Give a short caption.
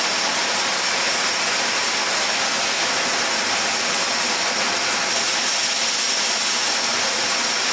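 Rotary bottle filler running at speed on a 36,000-bottle-per-hour glass-bottle line: a steady, loud hiss and whir with a high whine held through it.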